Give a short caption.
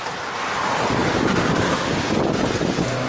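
Strong thunderstorm gust-front wind buffeting the microphone in irregular gusts.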